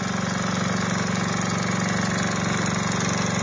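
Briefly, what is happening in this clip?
Walk-behind two-wheel tractor's engine running steadily as it drives a rear rotary tiller through soil.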